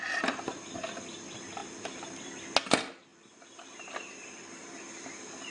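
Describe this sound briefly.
Leatherman Skeletool multi-tools being handled.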